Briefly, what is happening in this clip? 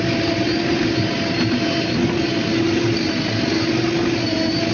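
JCB backhoe loader's diesel engine running steadily under load while the backhoe arm digs, a loud held drone with a slight waver in pitch.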